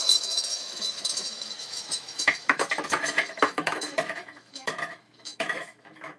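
Marbles rolling and rattling round a bowl in a dense, continuous clatter. From about two seconds in they drop through the hole one by one with separate sharp clicks and clacks, which thin out towards the end.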